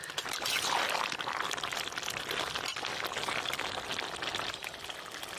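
A metal ladle stirring thick, steaming jackfruit curry in a metal pan: wet bubbling and squelching, with frequent sharp clinks of the ladle against the pan. The loudest clink comes about three seconds in.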